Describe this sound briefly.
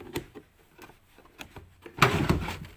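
Plastic lower access flap of a Samsung tumble dryer being pulled open and handled.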